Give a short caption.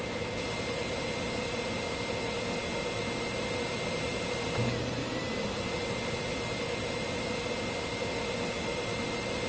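Small handheld vacuum cleaner motor running with a steady high whine.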